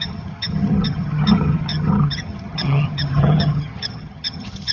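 Several short, low animal calls of a lion or buffalo, the first about half a second in and the last near four seconds, over a regular high ticking about two or three times a second.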